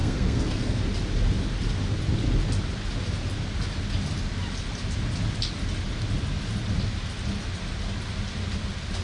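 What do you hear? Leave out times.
Thunderstorm: heavy rain pouring steadily.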